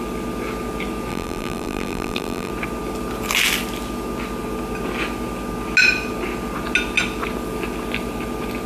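Chewing with a short crunchy bite about three and a half seconds in, then a metal spoon clinking against a ceramic plate, once sharply and twice more about a second later.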